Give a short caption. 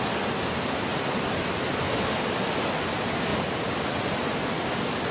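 Waterfall and rocky river rapids running: a steady, unbroken rush of water.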